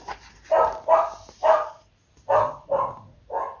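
Dog barking: six short barks in two runs of three.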